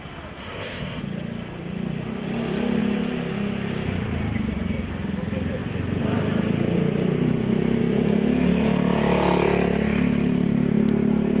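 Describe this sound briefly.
A motorcycle engine running steadily over people talking.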